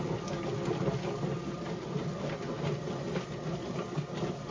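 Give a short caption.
Kitchener drum chicken plucker running, its motor spinning the rubber-fingered plate with a scalded chicken tumbling against the fingers while a hose nozzle sprays water into the drum.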